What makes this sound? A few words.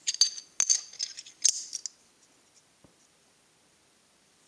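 metal pieces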